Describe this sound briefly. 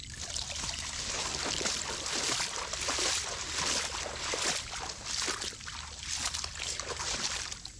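Small boat under way on the water: continuous sloshing and splashing of water against the hull over a steady low hum.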